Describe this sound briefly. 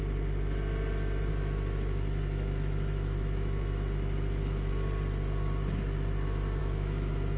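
Heavy vehicle engine running steadily.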